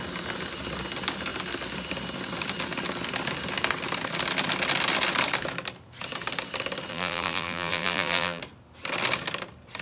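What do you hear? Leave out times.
A cordless drill turns a rotary brush rod inside a clogged dryer vent duct, making a fast, steady rattling clatter.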